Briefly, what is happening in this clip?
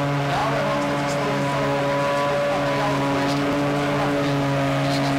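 John Deere 8600i self-propelled forage harvester working under load, picking up and chopping a grass windrow and blowing it into a trailer. Its engine and chopping drum make a loud, steady drone with a constant deep hum. The tractor pulling the trailer alongside runs with it.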